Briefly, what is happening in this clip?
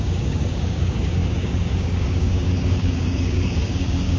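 Low, steady rumble of distant street traffic.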